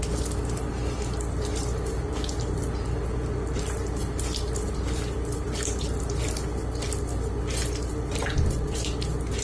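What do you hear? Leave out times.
A hand squishing and mixing a wet, buttery mix of softened butter, sugar, egg and milk into a well of flour, with many small wet clicks and squelches over a steady low hum.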